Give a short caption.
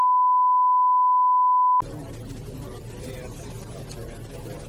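A steady censor bleep.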